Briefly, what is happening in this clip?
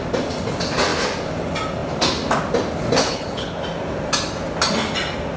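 Crisp fried pastry pieces being crushed into crumbs by gloved hands on a plate.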